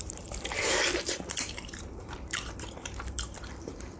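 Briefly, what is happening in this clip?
Close-miked eating sounds: biting and chewing roasted duck, with scattered wet clicks and smacks.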